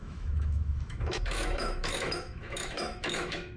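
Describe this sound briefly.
Socket ratchet tightening the nuts on the coil-spring suspension hangers of a steel locomotive chassis.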